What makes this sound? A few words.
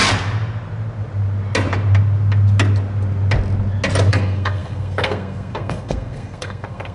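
power drill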